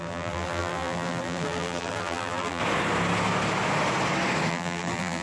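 Tractor-trailer driving past on a wet road: a diesel engine hum under tyre hiss that swells to a peak a little after halfway, then eases off.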